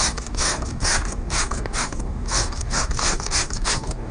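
Trigger spray bottle being pumped rapidly, each pull giving a short hiss of wheel cleaner onto a car wheel, about three squirts a second.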